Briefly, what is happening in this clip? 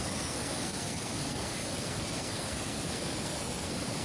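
Rushing river water, a steady even hiss with no breaks.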